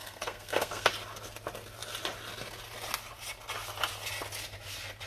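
Scissors snipping through a glossy magazine page in a series of irregular cuts, with the paper rustling as it is turned and held.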